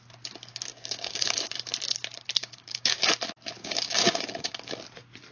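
Wrapper of a 2020 Bowman baseball card pack being torn open and crinkled by hand: a dense, irregular crackling that dies away near the end.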